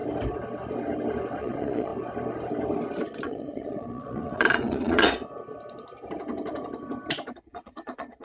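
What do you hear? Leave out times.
Bench-top drill press running and drilling through a metal square tube, with a steady motor hum.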